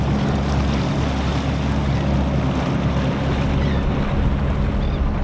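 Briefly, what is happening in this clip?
Center-console boat under way: steady engine drone with water rushing past the hull and wind buffeting the microphone.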